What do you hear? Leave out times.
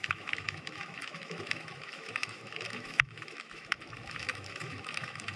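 Underwater ambience heard through a GoPro housing: a dense, steady crackle of fine clicks, with irregular low bubbling rumbles and a couple of sharper clicks.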